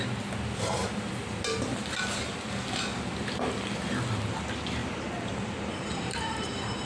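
A spoon stirring and scraping crumbled bread and vegetables in a metal pan, with scattered light knocks of the spoon against the pan over a faint sizzle.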